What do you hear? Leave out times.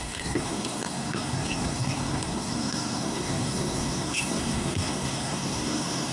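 A paraffin-heated Philips MP 1002 CA Stirling engine generating set being started.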